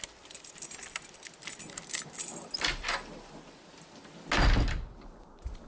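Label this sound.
keys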